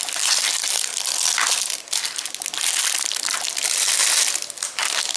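Clear plastic packaging crinkling in irregular bursts as bagged squishy toys are handled.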